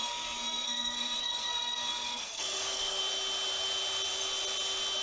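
Cordless drill running with its bit spinning in a freshly drilled hole in wood, eased in and out to clear the debris from the hole. A steady motor whine that changes pitch about halfway through.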